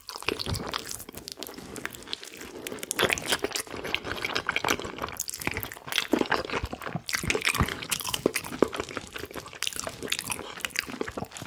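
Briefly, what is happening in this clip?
Close-miked chewing and biting as spicy pig's trotters are eaten, with a dense run of small crunches and wet clicks throughout and a few brief pauses.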